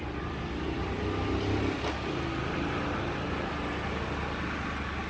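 A motor vehicle engine running steadily, with a low rumble and hiss, a little louder about one and a half seconds in.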